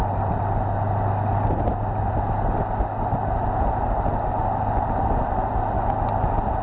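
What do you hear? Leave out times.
Lexus IS F's 5.0-litre V8 through an X-Force cat-back exhaust with stock headers, heard right at the tailpipes while cruising at a steady speed: an even low exhaust note under steady road noise.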